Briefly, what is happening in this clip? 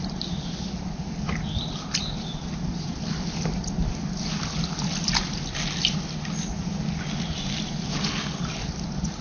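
Water trickling and dripping from a wet mesh keepnet as it is lifted and handled in a shallow river, with small irregular splashes over a steady low background.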